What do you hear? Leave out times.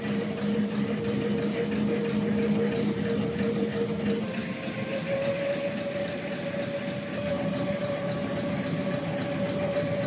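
Dental bib napkin paper processing machine running: a steady mechanical hum with a steady whine and a high hiss.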